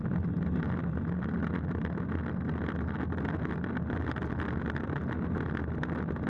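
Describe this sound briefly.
Steady loud rush of wind buffeting an action camera's microphone, mixed with the roll of urethane wheels on asphalt, as a street luge runs downhill at speed.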